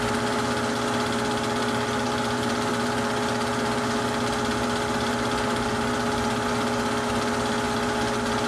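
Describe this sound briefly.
Super 8 film projector running: a steady motor hum and whir that does not change.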